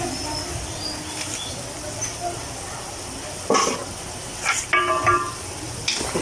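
Pork ribs and tomatoes sizzling in a wok, with a few sharp knocks that are loudest about four and five seconds in. A short pitched call sounds about five seconds in.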